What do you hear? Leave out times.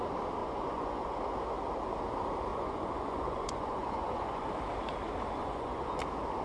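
Shallow stream water rushing steadily over rocks and riffles.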